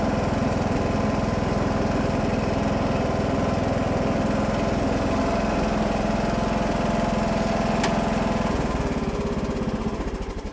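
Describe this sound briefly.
John Deere L100 riding lawn tractor's 17 hp OHV engine running steadily as the tractor drives over grass, with the mower deck off so there is no blade noise.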